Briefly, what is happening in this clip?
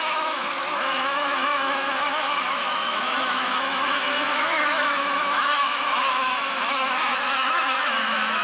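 Gas-powered radio-controlled racing boats running flat out, their small two-stroke engines making a steady, high-pitched buzz whose pitch wavers up and down as the boats pass and turn.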